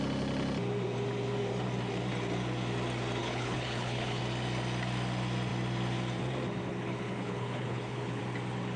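Kubota U17 mini excavator's small diesel engine running steadily just after being started, with a slight step up in level near the end.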